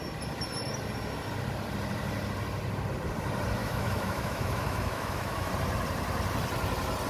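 Mercedes-Benz 2635 truck's diesel engine running as the truck drives up and passes close by, a steady low drone that grows louder.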